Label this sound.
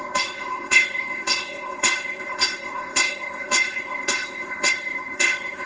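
crossing bell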